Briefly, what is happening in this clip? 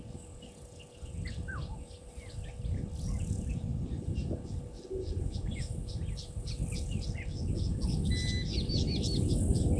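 Wild birds calling: short high trills repeat several times.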